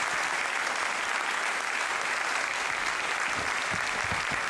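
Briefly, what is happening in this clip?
A large audience applauding steadily.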